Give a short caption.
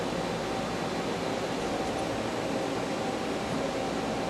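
Doosan PUMA TT1800SY twin-spindle CNC turning center running: a steady machine hiss with a few faint steady hum tones underneath.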